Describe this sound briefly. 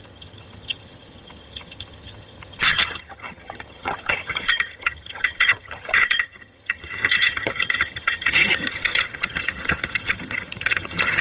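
Underwater sound at a speargun-mounted camera: a faint, steady crackle of small clicks.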